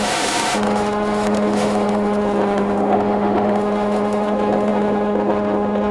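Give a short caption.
RC model Spitfire's motor and propeller running at a steady, even pitch in flight over rushing air, with a few short crackles.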